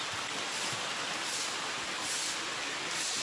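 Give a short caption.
Steady rain falling, an even hiss.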